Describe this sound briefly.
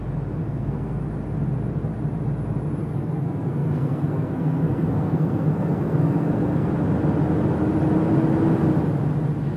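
A heavy truck's diesel engine idles, heard from inside the cab.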